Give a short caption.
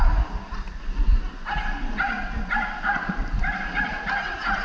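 A dog barking over and over in short, high-pitched barks.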